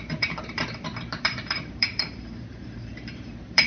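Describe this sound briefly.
A metal spoon stirring dry yeast into warm water in a small drinking glass, clinking quickly against the glass in three long runs of rapid ticks with short pauses between them.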